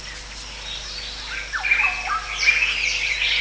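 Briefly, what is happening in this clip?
Several wild birds calling: short chirps and falling whistles throughout, with a fast chattering trill.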